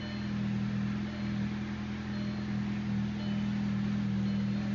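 Turbocharged 1.8-litre four-cylinder engine of a 2000 Audi A4 idling steadily, heard from inside the cabin. The idle is still raised after start-up and has not yet come down.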